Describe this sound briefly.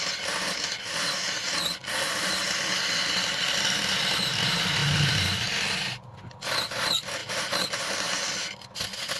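Hand-held chisel cutting spinning wood on a wood lathe: a continuous hissing scrape as shavings peel off.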